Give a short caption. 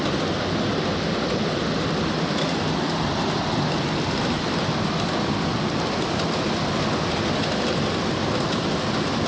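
Heavy downpour of rain mixed with hail hissing steadily on trees and surfaces, with a deep rumble underneath.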